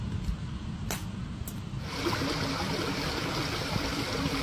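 A single sharp snap about a second in, then from about two seconds the steady babble of a flowing stream.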